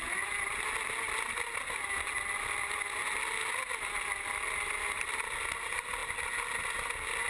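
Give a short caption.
Carcross buggy's motorcycle-type engine at race pace heard onboard, loud and high-revving, its pitch dropping and climbing again several times as the driver lifts and shifts through the corners of a dirt track.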